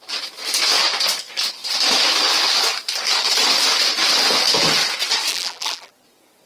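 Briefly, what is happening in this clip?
Plastic packaging crinkling and rustling in irregular bursts as an audio interface is pulled out of its anti-static bag and clear plastic wrap.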